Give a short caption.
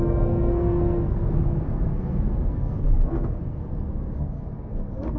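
Supercharged 6.2-litre V8 of a 2019 Chevrolet Corvette ZR1 accelerating hard.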